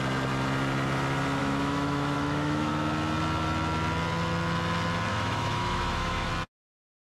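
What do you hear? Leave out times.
Boat's outboard motor running at high speed, its pitch climbing steadily as it accelerates, over the rush of water spraying along the hull.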